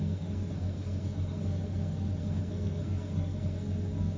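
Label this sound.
refrigerator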